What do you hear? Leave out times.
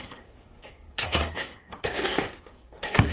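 Pickaxe digging into stony red earth.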